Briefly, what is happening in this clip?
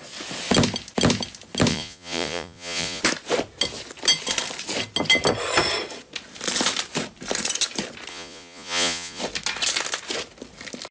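Thick slime squeezed and kneaded by hand, making sharp pops and crackles.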